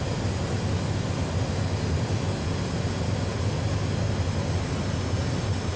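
Steady cockpit background noise of an Airbus A320 full flight simulator in cruise: an even low rumble of simulated aircraft noise.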